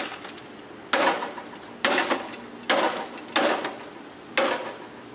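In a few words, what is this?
bat strike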